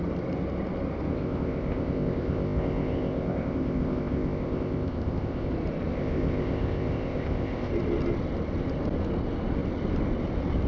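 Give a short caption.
A vehicle on the move: a steady low engine drone under a constant rush of road and wind noise.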